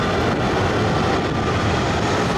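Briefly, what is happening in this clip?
Boeing 757-200 jet airliner on approach passing overhead: a steady rushing drone of its engines with a faint whine.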